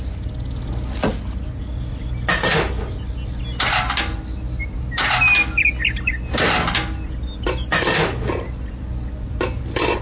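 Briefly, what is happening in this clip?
Irregular small clicks, taps and scrapes of hands handling miniature model parts: a plastic block set down on a tray and a small spoon scooping sand in a little metal bucket, over a low steady hum.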